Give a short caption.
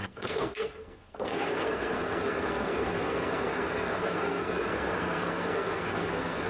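Hafco AL250G metal lathe running under load as a large Silver & Deming drill bit cuts into a spinning solid steel bar: a steady motor hum with the grinding noise of the bit and chips.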